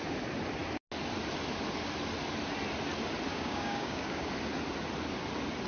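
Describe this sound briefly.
Creek water rushing over rocky rapids: a steady, full hiss.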